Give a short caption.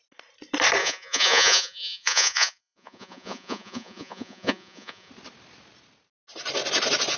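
Hands handling and taking apart the plastic cord-reel assembly of a 1970 vacuum cleaner: scattered clicks, knocks and scrapes of plastic and wire.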